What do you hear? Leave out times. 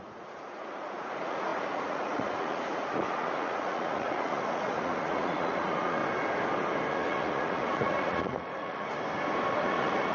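Airbus A380's four Rolls-Royce Trent 900 jet engines at take-off thrust: a steady jet noise broken by a few sudden jumps in level.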